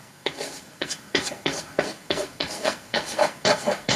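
Chalk writing on a small chalkboard: a faint run of short scratchy strokes, about three a second, starting about half a second in.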